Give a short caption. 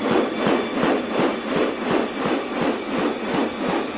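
Male riflebird, a bird of paradise, in courtship display: a few sharp wing rustles.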